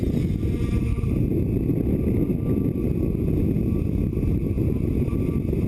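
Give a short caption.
DJI F550 hexacopter's electric motors and propellers running, heard from a camera fixed to the aircraft's frame, under heavy low rumbling wind buffeting.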